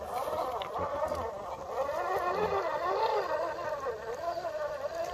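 Electric motor and gearbox of an RC scale rock-crawler truck whining as it crawls over rocks. The pitch keeps rising and falling with the throttle, with a few faint clicks.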